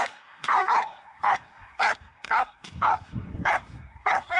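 German Shepherd barking repeatedly, about two barks a second, in high excitement while held back by its harness from a bite tug. Near the end one bark rises into a higher, whining yelp.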